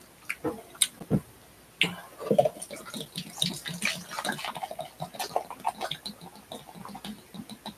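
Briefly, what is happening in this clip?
A few clicks and knocks from handling a large plastic beer bottle.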